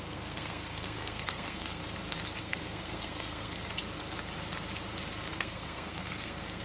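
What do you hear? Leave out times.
Potato wedges and fries sizzling in shallow oil in a frying pan.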